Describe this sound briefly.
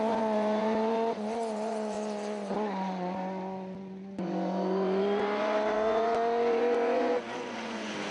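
Skoda Felicia 1600 Kit Car rally car's engine running at high revs, its note climbing under acceleration and dropping between gears as the car is driven hard past, with some tyre squeal. The sound changes abruptly several times where one pass is cut to the next.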